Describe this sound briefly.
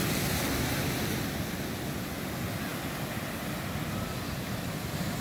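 Big surf breaking over black lava rocks, the rushing wash of foam swelling and ebbing as each wave crashes in and drains back between the rocks.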